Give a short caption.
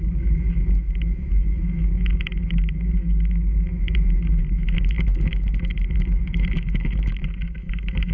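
Mountain bike ride heard from a bike- or rider-mounted camera: a steady loud rush of wind and the constant rattle and jolting of the bike over a rough, snow-covered trail.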